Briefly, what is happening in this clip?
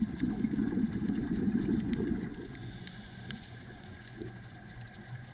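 Scuba diver breathing through a regulator underwater.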